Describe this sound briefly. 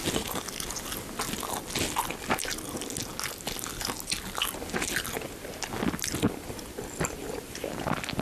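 Close-miked chewing of pork-belly gimbap, a seaweed-wrapped rice roll with lettuce and pickled radish, with many small wet clicks and crunches.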